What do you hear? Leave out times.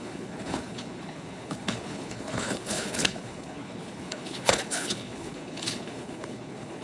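Box cutter slicing the packing tape on a cardboard box.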